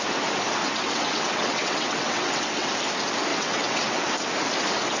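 Steady rain falling, an even hiss with scattered single drops ticking close by.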